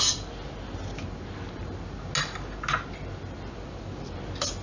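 Metal spoon scraping and clinking against a fluted glass serving bowl as syrup-soaked kala jamun are set into it: a short scrape at the start, then a few sharp clinks, the loudest about halfway through.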